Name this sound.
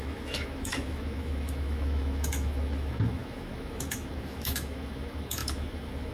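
computer mouse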